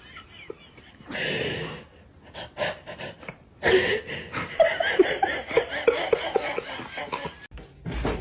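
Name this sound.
laughter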